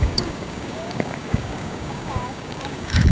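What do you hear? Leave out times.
Footsteps on a wooden boardwalk: soft, irregular low thuds.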